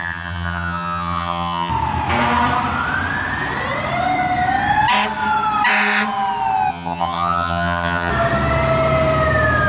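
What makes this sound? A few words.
fire truck siren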